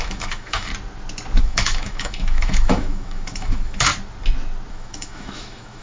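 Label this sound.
keyboard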